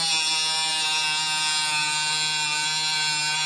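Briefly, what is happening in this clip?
Compact cordless angle grinder with a thin cut-off disc cutting through a flat steel bar: a steady high motor whine over a hissing grind of disc on metal.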